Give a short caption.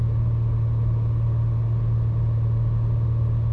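Socata TB20's Lycoming IO-540 six-cylinder engine and propeller running steadily in flight, heard from inside the cabin as a loud, constant low drone with an even hum above it.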